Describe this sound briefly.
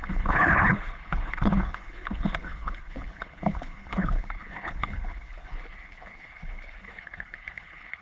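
Underwater sound heard through a camera housing.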